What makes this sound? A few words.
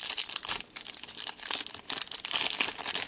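card pack wrapper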